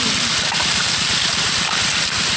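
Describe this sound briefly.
Beef frying in a large wok, a steady sizzling hiss.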